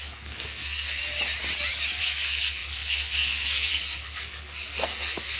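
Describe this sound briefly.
A dense, steady, high-pitched chorus of calling animals, unbroken throughout, over a low steady rumble.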